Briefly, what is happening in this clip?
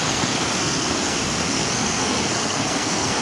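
Rushing water of a rocky mountain river cascading over boulders and smooth rock slabs: a steady, loud rush.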